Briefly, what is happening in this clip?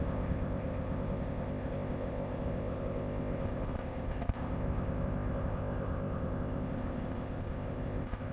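Honda Rubicon ATV's single-cylinder four-stroke engine running as it drives along a dirt trail, heard from the riding position.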